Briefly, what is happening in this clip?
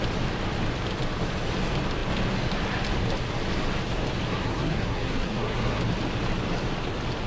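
Gale-force wind buffeting the microphone in a loud, rumbling, gusting rush, over the noise of rough lake surf, with a few small ticks.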